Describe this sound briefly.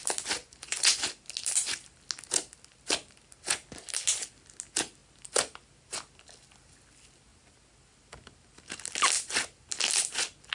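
Hands kneading, folding and pressing thick slime: irregular clusters of wet squelching pops and crackles as air pockets squeeze out.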